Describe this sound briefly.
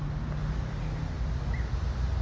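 Steady rushing of water on a flooded street, with a vehicle engine running low underneath.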